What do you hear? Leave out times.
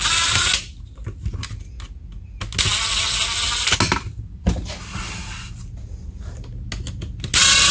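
Cordless drill-driver backing out the screws of the motor housing's clamping strap, in three short bursts of whirring, with a few sharp clicks between them.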